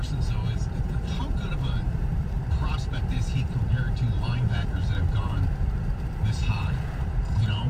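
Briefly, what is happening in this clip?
Steady road and engine rumble of a car cruising at highway speed, heard from inside the cabin.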